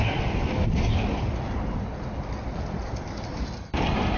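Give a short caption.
Outdoor ambience.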